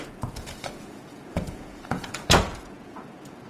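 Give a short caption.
A door being opened and closed: a string of short clicks and knocks.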